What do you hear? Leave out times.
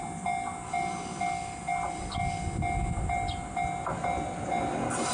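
Japanese level-crossing bell ringing with a steady, evenly repeated ding.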